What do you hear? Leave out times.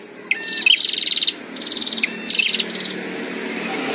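Prinias (prenjak) calling loudly in repeated bursts of sharp, high chirps, some falling quickly in pitch.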